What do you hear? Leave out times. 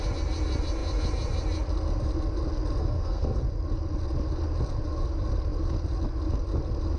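Wind buffeting the microphone of a camera mounted on a moving road bike, with tyre and road noise: a heavy, steady low rumble.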